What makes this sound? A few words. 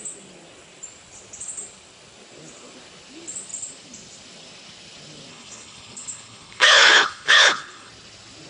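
crow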